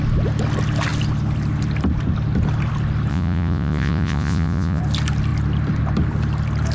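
Water lapping and splashing against a canoe's hull, with scattered small knocks and one sharper knock about two seconds in, over a steady low machine hum.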